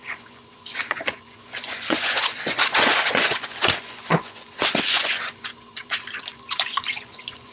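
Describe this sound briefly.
Workshop handling sounds: a scattered string of knocks, clicks and scrapes as parts are handled around a bucket of rust remover.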